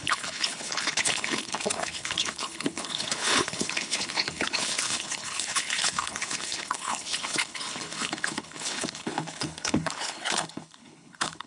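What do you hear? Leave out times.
King crab shell being cracked and pried apart by hand.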